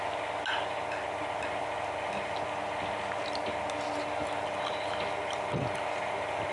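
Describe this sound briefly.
A few sharp clicks of a fork against a plate during a meal.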